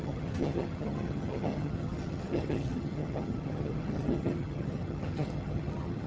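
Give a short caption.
Interior running noise of a JR 415-series electric multiple unit at speed: a steady rumble of wheels on rail.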